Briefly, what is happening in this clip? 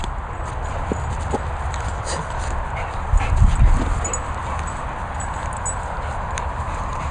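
A boxer dog running and playing on grass, with its footfalls and a few short dog sounds.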